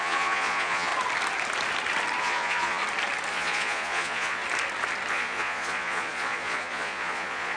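Audience applauding: a dense patter of many hands clapping, slowly fading over the last few seconds.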